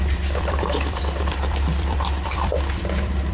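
Hands rubbing coarse salt into a raw octopus in a plastic colander, making scattered small squishes and gritty scrapes, the salt scrub that cleans the slime off the octopus. A steady low hum runs underneath.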